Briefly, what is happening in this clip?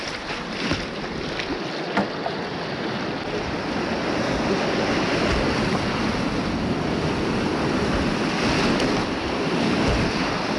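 Whitewater rapids rushing and churning around a kayak, with the splash of paddle strokes and wind buffeting the microphone.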